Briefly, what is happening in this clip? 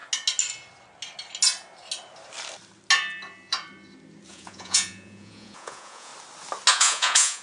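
Hand wrenches clinking and clattering against the bolts and steel parts of a tow-behind plug aerator in irregular bursts of sharp metal clicks as nuts are tightened, with a ratchet wrench clicking.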